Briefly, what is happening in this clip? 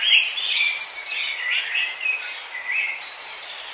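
Birds chirping and twittering in quick overlapping calls.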